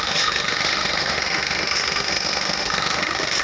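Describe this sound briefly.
Massey Ferguson 240 tractor's three-cylinder diesel engine running steadily, driving the pump of a new tubewell.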